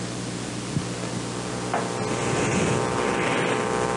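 A pause between spoken phrases, filled with the steady hum and hiss of a low-quality recording, with a faint click about a second in.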